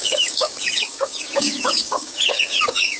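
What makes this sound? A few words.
chicken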